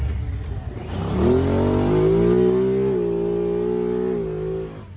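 Side-by-side UTV engine accelerating along a dirt trail: the revs climb about a second in, hold high for about three seconds, then drop away near the end as the throttle comes off.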